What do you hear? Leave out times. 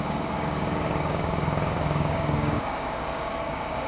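Idling engines of emergency vehicles with a steady hum.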